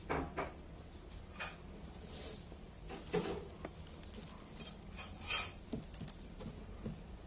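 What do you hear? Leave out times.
Handling noise of a small black plastic 60 mm AVC cooling fan being turned and set down on a hard tabletop by hand: a few light clicks and knocks.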